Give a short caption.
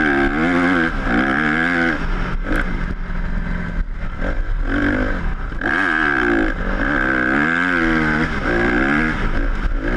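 Honda CRF250R dirt bike's single-cylinder four-stroke engine being ridden hard.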